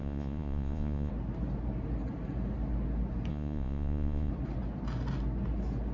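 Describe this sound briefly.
Fiskars rotary cutter rolling through folded fabric against a cutting mat, slicing slits, over a steady low hum.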